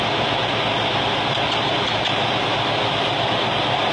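Steady mechanical whir with a low hum, as of a fan running, with a few faint clicks about two seconds in.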